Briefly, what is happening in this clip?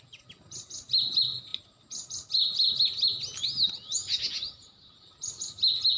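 Cinereous tits (gelatik batu) calling.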